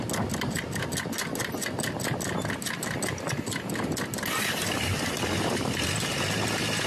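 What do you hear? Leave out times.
Fiat 480 Special tractor's diesel engine running with a regular ticking.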